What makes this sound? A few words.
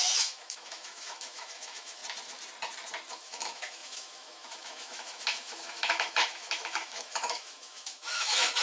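cordless drill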